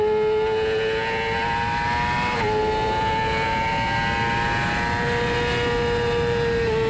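Racing motorcycle engine at high revs under hard acceleration, heard from on board with wind rushing past. Its pitch climbs slowly and dips sharply twice, a little under two and a half seconds in and again near the end, at quick upshifts.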